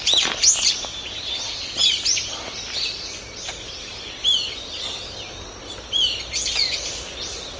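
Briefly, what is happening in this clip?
Several brown-eared bulbuls giving alarm calls.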